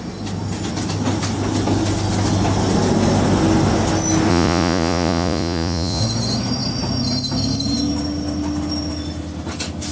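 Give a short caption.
Sri Lanka Railways diesel multiple unit rolling slowly past close alongside on the next track: steady diesel engine drone and wheel-on-rail noise.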